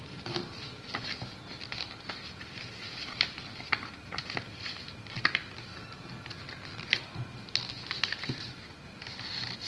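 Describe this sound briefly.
A sheet of paper being folded by hand into a paper airplane: irregular rustling and crinkling, with short sharp taps as folds are pressed and creased against a tabletop.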